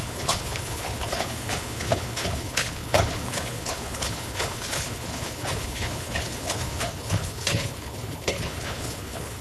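A spatula stirring and scraping egg, tortilla chips and cheese around a nonstick frying pan, with irregular clicks and scrapes against the pan over a soft sizzle of the egg still cooking.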